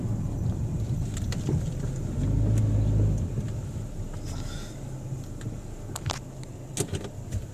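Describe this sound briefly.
Car driving slowly, heard from inside the cabin.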